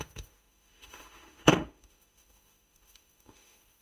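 Hands handling a sheet of seitan dough on a kitchen countertop: a few soft taps and rustles, then one sharp thump just under two seconds in, the loudest sound.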